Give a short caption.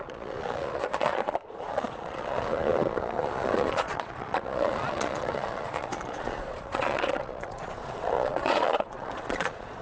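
Skateboard wheels rolling on a concrete skatepark.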